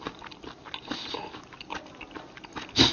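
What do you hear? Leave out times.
Close-miked eating of a juicy, cheese-stuffed roasted red bell pepper: wet bites and steady chewing.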